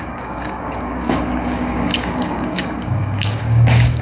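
Close-up chewing of a hard white chocolate bar: scattered sharp clicks and crunches from biting and chewing. A low hum comes in during the second half, loudest near the end.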